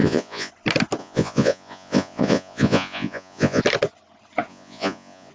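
Typing on a computer keyboard: a quick, irregular run of key clicks that thins out and stops a little before the end.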